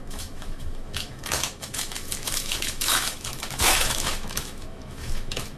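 Foil wrapper of a baseball card pack being torn open and crinkled by hand: an irregular run of crackles and tearing, loudest about three and a half seconds in.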